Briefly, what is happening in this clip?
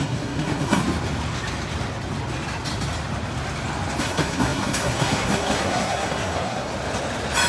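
Loaded freight cars rolling past at low speed, a steady rumble of steel wheels on rail with scattered clicks and knocks from the rail joints and couplers.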